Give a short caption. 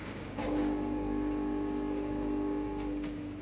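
Chips-packaging machine running with scattered knocks.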